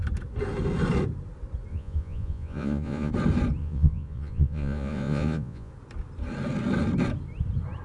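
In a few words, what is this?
chainsaw file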